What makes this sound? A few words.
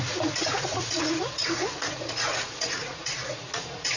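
spatula stirring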